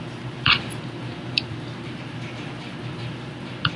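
Three light clicks of a small wooden CO2 dragster with plastic wheels being handled and turned over, the first one the loudest.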